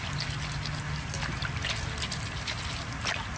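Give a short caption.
Hands kneading and squeezing wet sương sâm leaves in a stainless steel bowl of water, with squelching, trickling and small splashes. The leaves are being crushed to release the green juice that sets into sương sâm jelly.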